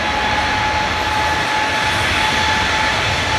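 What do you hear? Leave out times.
Boeing 777-300ER's GE90-115B turbofan engines spooling up to takeoff thrust.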